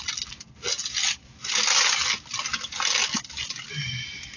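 Paper sandwich wrapper crinkling and rustling in irregular bursts as a breakfast sandwich is unwrapped and handled.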